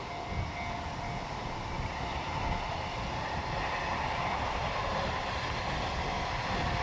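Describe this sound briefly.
JR Freight EF210 electric locomotive hauling a container freight train, approaching and passing at speed.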